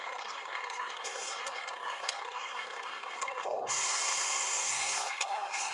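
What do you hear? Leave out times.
Electric motors and gearboxes of an RC excavator whirring steadily as the boom and arm move.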